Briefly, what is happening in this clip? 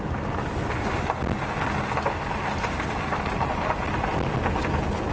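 Steady road and engine noise heard from inside a moving car.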